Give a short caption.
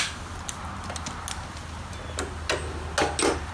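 Irregular sharp metallic clicks and knocks, a few at a time, from hand tools being handled at a motorcycle's rear axle nut.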